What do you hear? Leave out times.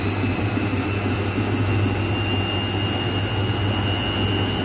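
Hotpoint front-loading washing machine's drum motor whining over a steady low hum.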